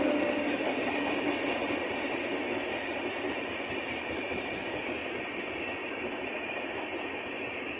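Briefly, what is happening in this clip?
Indian Railways WAP-7 electric locomotive passing close by.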